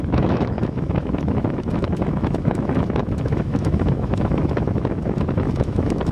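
Steady wind buffeting the camera microphone on the open deck of a moving cruise ship, a constant low rumble with no pauses.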